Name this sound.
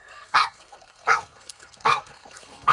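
goose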